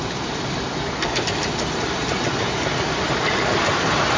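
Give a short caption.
Miniature railway train running along the track toward and past the listener, the rumble and clatter of its wheels on the rails growing steadily louder.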